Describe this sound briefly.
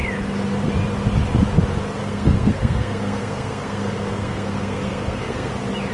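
A freshly hived swarm of honey bees buzzing around the entrance holes of a top bar hive: a steady hum.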